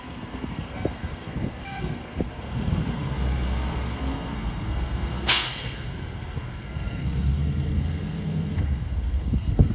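McNeilus rear-loader garbage truck's diesel engine running and revving up twice as the truck pulls ahead, with one brief sharp noise about halfway through and a few clatters near the end.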